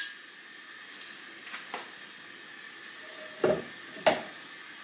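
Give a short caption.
Food containers and a bottle being handled on a kitchen counter while meat is marinated: scattered clicks, clinks and knocks of plastic and glass.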